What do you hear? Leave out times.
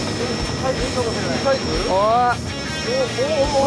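Electric fishing reel motor winding in line under the load of a hooked fish, a steady high whine, with low boat and wind rumble beneath.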